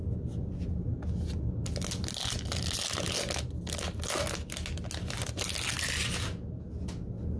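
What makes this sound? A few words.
card pack wrapper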